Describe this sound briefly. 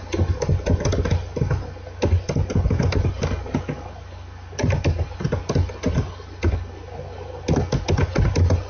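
Typing on a computer keyboard: bursts of quick key clicks broken by short pauses, over a low steady hum.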